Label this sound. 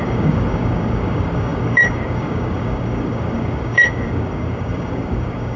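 patient monitor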